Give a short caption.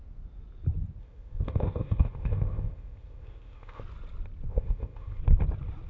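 Water sloshing and splashing around a half-sunken fibreglass sailboat's hull as someone works along it in the water.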